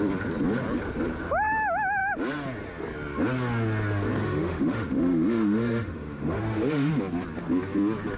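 Off-road motorcycle engine revving up and down over and over, its pitch rising and falling every second or so, with a brief sharp high-pitched rev about one and a half seconds in.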